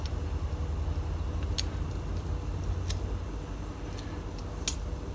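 A few faint, sharp clicks of small metal and plastic parts being handled as a brake master cylinder's lever perch, bolt and washer are fitted by hand, over a low steady hum.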